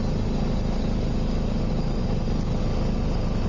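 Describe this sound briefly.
Helicopter engine and rotor running steadily, a constant low drone heard from aboard the aircraft.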